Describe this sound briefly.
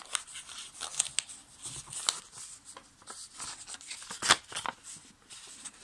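A5 copy paper crackling and rustling as it is folded by hand on a table.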